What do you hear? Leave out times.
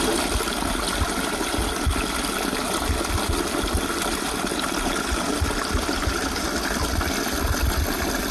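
Small woodland stream trickling and splashing steadily over rocks in a little cascade.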